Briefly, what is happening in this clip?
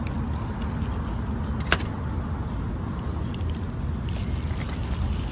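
Steady low rumble of distant road traffic.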